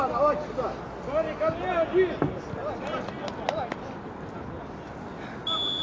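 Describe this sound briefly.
Players' voices calling out across a football pitch, indistinct.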